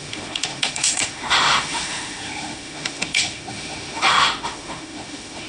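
Sharp clicks: a quick run of about five about half a second in, then a single louder click midway through, with a few short, softer noisy sounds in between.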